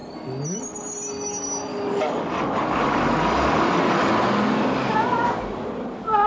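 City street traffic with a truck driving past, its noise swelling and then fading over a few seconds. Near the end, two short, high, wavering cries.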